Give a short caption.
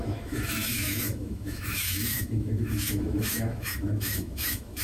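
Double-edge safety razor scraping through lathered stubble on a shaved scalp, on a first pass against the grain.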